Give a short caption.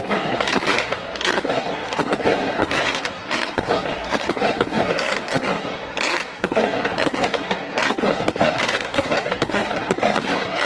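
A 100-shot, 20 mm consumer firework cake (Express Train, category F2) firing shot after shot.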